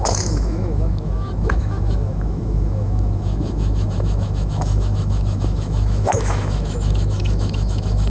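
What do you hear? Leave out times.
Golf club striking balls on a practice range: a handful of sharp, separate cracks.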